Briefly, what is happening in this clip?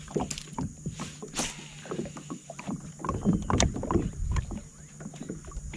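Irregular light knocks and taps on a plastic fishing kayak, with small water sounds, over a faint steady low hum.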